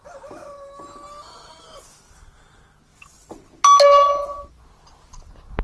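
A single sharp metallic ding about three and a half seconds in, ringing with a clear tone and dying away in under a second, like a metal pipe being struck. Before it comes a faint steady call of about two seconds, and a dull thump follows near the end.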